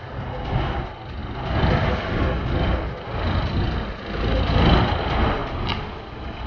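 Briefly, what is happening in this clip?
A car running at low speed while it reverses slowly into a parking space, heard with outdoor street noise: an uneven rumble that swells and fades.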